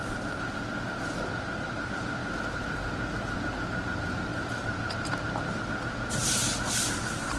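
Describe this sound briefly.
Hands rubbing and pressing a striped EVA foam sheet down onto a paste-glued black sole sheet to bond them. A few brushing strokes come first.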